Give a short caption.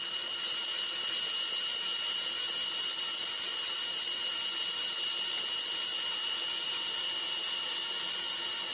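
Scale-model wheel loader's electric drive motors and gearing running with a steady, high-pitched whine of several tones.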